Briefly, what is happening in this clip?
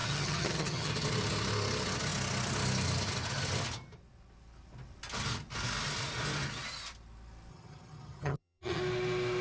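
Wet/dry shop vacuum running with its hose in a car's trunk.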